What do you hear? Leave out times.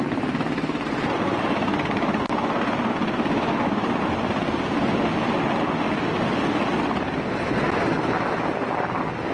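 Helicopter flying, with steady rotor and turbine noise.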